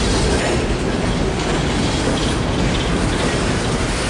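Empty Norfolk Southern coal hopper cars rolling past: a steady rumble and clatter of steel wheels on the rails.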